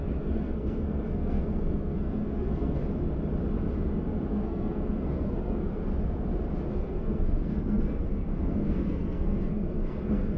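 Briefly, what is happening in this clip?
City bus heard from inside the cabin while driving at steady speed: a constant low drone of drivetrain and tyres on the road, with faint steady tones and small rattles from the bus's fittings.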